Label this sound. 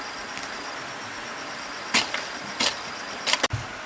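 knocks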